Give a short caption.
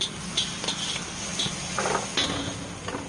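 Stir-frying in a large iron wok over a gas burner: a steady low burner roar, with bursts of clicks from a metal spatula against the wok.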